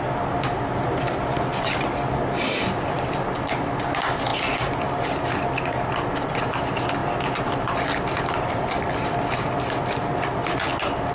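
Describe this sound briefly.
Hands handling a micro USB cable and a plastic dual battery charger on a wooden desk: scattered small clicks, taps and rubbing.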